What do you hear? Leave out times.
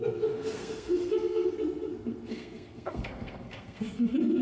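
A person laughing and chuckling in short stretches.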